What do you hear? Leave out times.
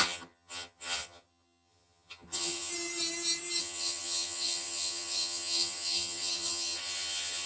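Milwaukee 12V cordless impact tool hammering in four short bursts as it undoes the mower's blade bolts.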